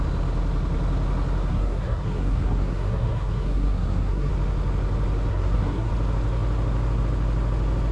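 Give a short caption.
Single-engine light airplane's engine and propeller droning steadily in flight, heard from inside the cabin; the engine note shifts slightly a few times.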